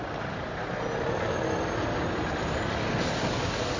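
A heavy articulated lorry passing close by, its engine and tyres a steady loud noise. A sharp hiss of air from the lorry's air brakes comes near the end.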